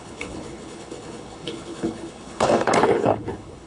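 Felt-tip marker scratching over paper as a drawing is coloured in. About two-thirds of the way through comes a short cluster of louder clicks and knocks.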